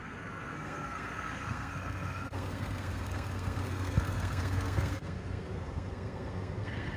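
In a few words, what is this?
truck engine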